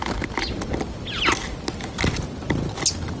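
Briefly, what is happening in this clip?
Sparrows feeding at a wooden tray feeder: a scatter of small taps and clicks as beaks peck seed on the tray, with short falling chirps and a few louder low-pitched calls.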